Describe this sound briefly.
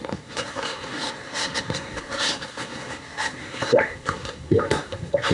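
A cloth rubbing and wiping over a wooden chair frame.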